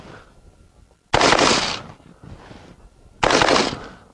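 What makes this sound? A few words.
rifle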